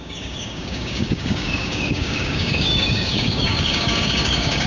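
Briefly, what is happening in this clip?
Silence.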